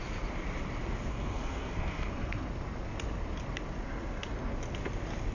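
Steady low wind noise on the microphone of a camera carried on a moving bicycle, with a few faint short high chirps between about two and a half and four and a half seconds in.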